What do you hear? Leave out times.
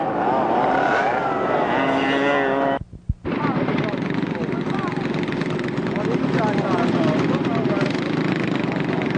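Go-kart engines running on a dirt track, rising and falling in pitch, mixed with spectators talking.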